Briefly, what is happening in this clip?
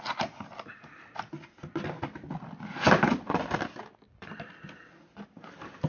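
Cardboard box being handled and shifted on a stand.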